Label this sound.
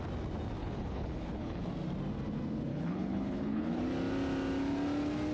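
race truck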